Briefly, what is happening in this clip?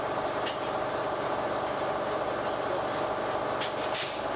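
2011 New Flyer Xcelsior XD40 city bus with a Cummins ISL9 diesel and Allison automatic transmission, heard on board while driving, with a steady high whine over the engine.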